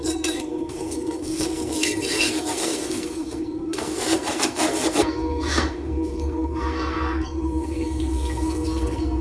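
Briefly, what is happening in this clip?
Steel knife blades clinking against each other and the forge bricks as they are handled.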